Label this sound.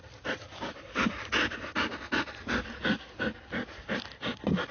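dog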